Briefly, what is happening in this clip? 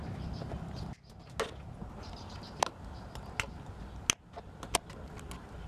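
Pliers working safety wire at an aircraft disc brake caliper: a scattered series of short, sharp metallic clicks and ticks at irregular intervals.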